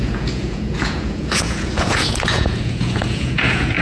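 Footsteps on a wooden parquet floor: a handful of sharp, uneven steps and knocks starting about one and a half seconds in.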